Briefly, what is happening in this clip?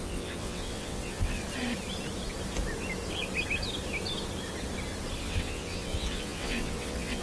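Small birds chirping and singing faintly in many short, quick notes over a steady low hum.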